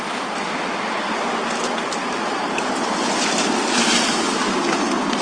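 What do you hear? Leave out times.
A steady rush of wind, with leaves and twigs rustling as a baby macaque clambers through the branches.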